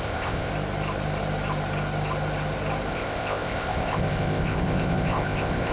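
Steady low electrical hum over hiss, with faint small ticks about twice a second. It is the background noise of an old film soundtrack, with no other event standing out.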